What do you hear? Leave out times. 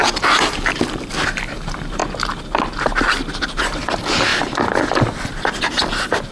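Samoyed panting and sniffing as it noses a plastic Nina Ottosson Dog Hide N' Slide puzzle, with irregular clicks and knocks from the sliding plastic pieces and cones.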